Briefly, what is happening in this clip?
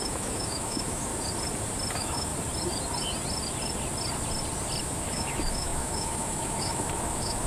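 Insects in the bush.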